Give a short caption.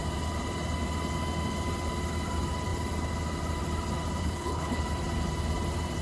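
Coast Guard helicopter heard from inside its cabin: a steady rotor and engine drone with a constant high whine over it.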